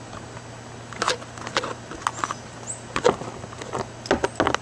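Plastic toy figures tapping and clicking against a hard plastic surface as they are hopped and moved by hand: scattered light taps from about a second in, coming in quick clusters near the end.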